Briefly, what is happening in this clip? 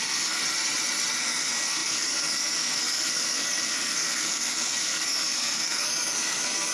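Gas brazing torch flame burning with a steady hiss while a copper access-valve joint on a refrigerator compressor is being brazed.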